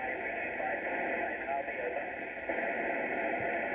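A VHF FM amateur radio downlink from the International Space Station plays over loudspeakers: heavy, steady radio hiss in a narrow telephone-like band, with the astronaut's voice faint and buried in the noise as he answers the ground station's call sign. The transmission cuts off abruptly at the very end.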